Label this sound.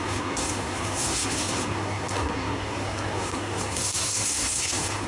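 bubble wrap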